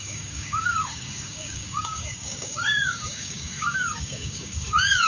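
Young kitten mewing: short, high mews that rise and fall in pitch, about one a second, the last one the loudest.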